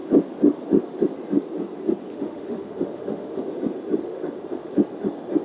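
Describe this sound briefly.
Exhaust beats of a BR Standard 9F 2-10-0 two-cylinder steam locomotive working uphill with a goods train.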